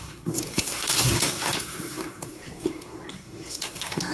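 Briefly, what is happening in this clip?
Rustling and crinkling of a stiff, paper-backed fabric piece as it is handled and pressed flat on a table, in a few short bursts.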